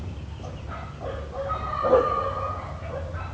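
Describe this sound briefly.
Several drawn-out animal calls.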